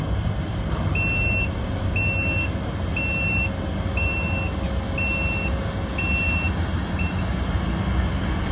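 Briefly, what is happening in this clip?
Heavy diesel construction machinery running.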